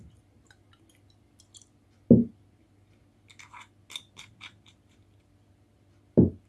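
Kitchen handling sounds while a salad is being dressed: two dull knocks about four seconds apart, with a short run of light clicks and rustles between them.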